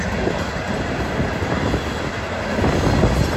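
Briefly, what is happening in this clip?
Freight cars of a long mixed freight train rolling past: tank cars, covered hoppers and boxcars, wheels clattering over the rail joints.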